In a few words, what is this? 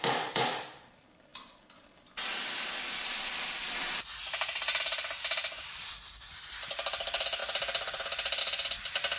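welding torch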